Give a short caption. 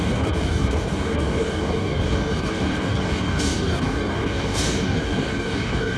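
Siemens Nexas electric multiple-unit train running past, with a steady rumble of wheels on rail and a low hum.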